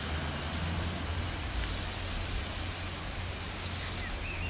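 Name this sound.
rain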